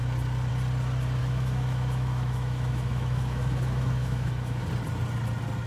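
Arctic Cat off-road vehicle's engine running with a steady, even drone as it drives along the plowed driveway. The engine note shifts slightly about five seconds in.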